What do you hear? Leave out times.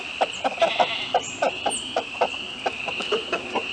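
A flock of barred hens clucking in quick, overlapping short calls as they peck and feed on a pile of pulled weeds and grass.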